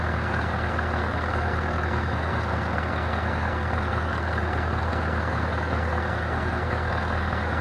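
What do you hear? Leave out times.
Scania 164L's 580 hp V8 diesel engine idling steadily.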